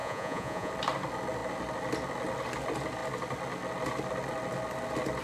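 KitchenAid Professional stand mixer running steadily, its motor humming as it mixes butter in the stainless steel bowl. A few light clicks sound over the hum.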